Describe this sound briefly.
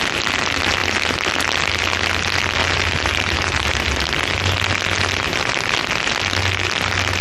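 Steady rain, its drops pattering in a dense crackle close to the microphone.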